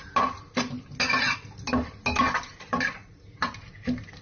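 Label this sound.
spatula stirring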